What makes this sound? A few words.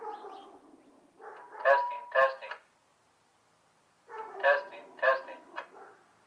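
PA speaker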